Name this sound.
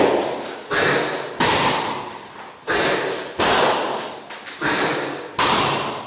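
martial arts strikes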